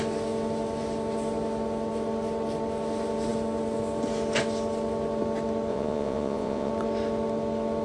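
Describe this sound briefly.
Steady background hum made of several steady tones.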